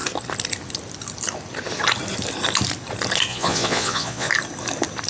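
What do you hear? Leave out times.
Close-miked chewing of a handful of rice with dal and masala brinjal: wet mouth clicks and crackles that keep up steadily.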